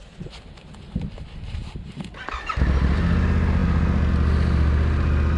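Yamaha Ténéré 700's parallel-twin engine idling steadily. It comes in abruptly about two and a half seconds in, after a few soft clicks and rustles of glove and gear handling.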